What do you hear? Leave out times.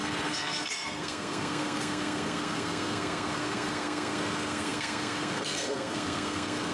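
Blacksmith's hammer striking hot steel in rapid, continuous blows while shaping a small forged figure.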